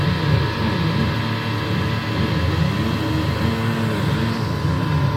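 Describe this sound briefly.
UP BOX 3D printer at work: its stepper motors whine in tones that rise and fall and hold steady as the print head travels back and forth laying down the part, over a steady fan tone.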